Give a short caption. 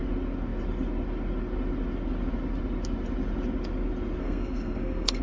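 A few faint, sparse clicks and light scratches.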